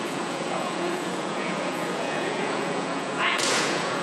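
Steady hubbub of an indoor arena with faint, indistinct voices, broken about three and a half seconds in by a single sharp thud.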